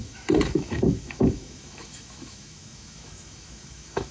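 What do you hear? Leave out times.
Wood knocking on a wooden deck as boards and tools are handled.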